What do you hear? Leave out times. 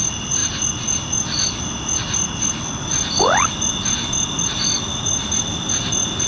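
Night chorus of crickets: a steady high trill.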